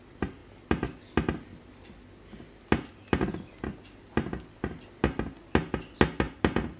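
A small spoon tapping and scraping on pizza bases and a baking tray while spreading tomato sauce: a string of irregular sharp clicks and knocks, several a second.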